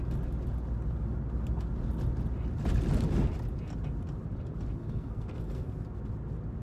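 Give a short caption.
Corvette V8 engine pulling away from low speed, heard from inside the cabin.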